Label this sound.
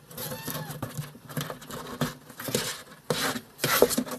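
cat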